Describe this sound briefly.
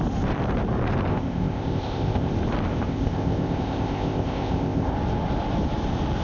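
Steady wind rumble on the microphone while travelling in a moving vehicle, with a faint whine that drifts slightly in pitch.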